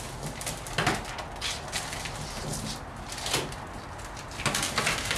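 Protective paper being peeled off a polycarbonate sheet: a run of uneven rustling, tearing strokes, loudest about four seconds in.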